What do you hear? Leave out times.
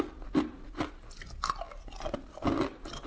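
Hard clear ice being bitten and chewed: a dense, unbroken run of sharp crunches and cracks.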